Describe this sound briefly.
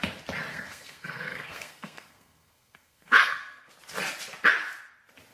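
Seven-week-old Border Terrier puppy giving a string of short, high yaps and growls while play-tugging at a shoelace.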